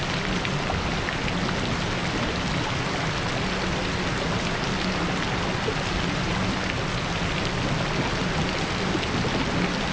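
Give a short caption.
Recorded rain ambience: a steady, even hiss of rainfall with scattered drop ticks, used as the masking track of a subliminal audio.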